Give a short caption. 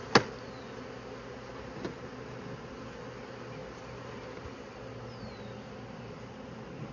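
Honey bee swarm buzzing as a steady hum.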